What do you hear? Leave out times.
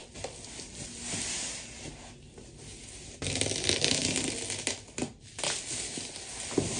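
Bubble wrap crinkling and packing tape tearing as a monitor box is unwrapped by hand.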